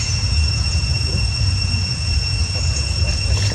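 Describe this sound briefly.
Outdoor insects, such as cicadas or crickets, drone in one steady, high, even tone over a steady low rumble.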